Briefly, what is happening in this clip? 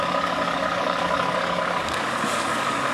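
Scania S580's 16-litre V8 diesel running at low revs as the tractor unit moves slowly. Its note is steady.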